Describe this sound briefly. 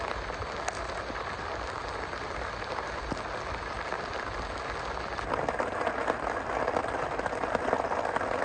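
Heavy rain falling steadily, over the steady hiss of a camping gas stove heating water for coffee.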